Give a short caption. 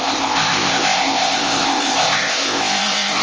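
Nakaya two-stroke chainsaw cutting into the base of a large tree trunk.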